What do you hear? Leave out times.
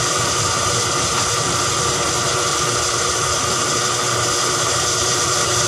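Steady electrical hum made of several fixed pitches, with a few soft isolated clicks from a 3x3 speedcube being turned.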